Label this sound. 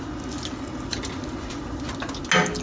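spoon and pot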